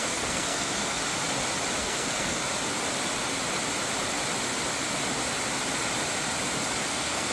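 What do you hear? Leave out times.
Water running and splashing down the rocks beneath an ice fall, a steady rush with no breaks.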